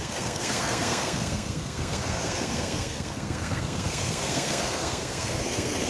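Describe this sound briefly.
Small waves washing onto a sandy shore of the shallow Sea of Azov, with wind buffeting the microphone.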